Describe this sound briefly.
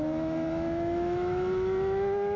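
Yamaha R6 inline-four running through a LeoVince full exhaust system while being ridden.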